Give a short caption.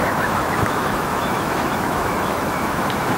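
Many birds calling over a steady background hiss: lots of faint, short, rising and falling notes overlapping throughout.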